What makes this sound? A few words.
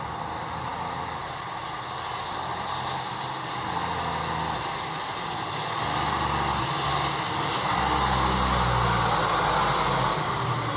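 fire truck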